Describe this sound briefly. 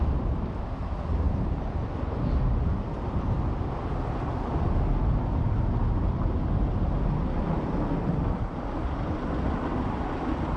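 Steady low rumble of city street traffic mixed with wind buffeting the microphone.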